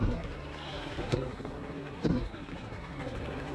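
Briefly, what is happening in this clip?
String trimmer running along a concrete walkway, its motor revving up and down.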